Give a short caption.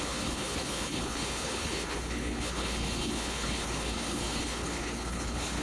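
Bench grinder running steadily while a rusty steel rod is held against its spinning wheel to strip off surface rust. The grinding sound changes briefly a few times as the rod is shifted on the wheel.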